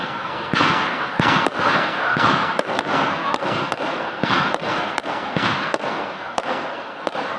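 Fireworks display: a dozen or so sharp bangs of bursting aerial shells, irregularly spaced, over a continuous hiss.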